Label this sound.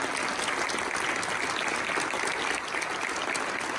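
applause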